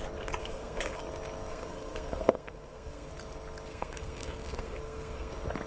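Close-up mouth sounds of eating fufu with peanut soup by hand: chewing and finger licking, with scattered wet clicks and one sharp click about two seconds in. A steady hum sits behind it and fades at that click.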